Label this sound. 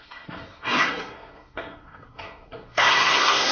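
circular saw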